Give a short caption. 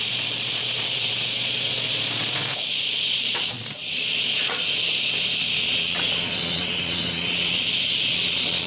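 AC TIG welding arc on a cast aluminum part: a steady buzzing hiss with a low hum under it.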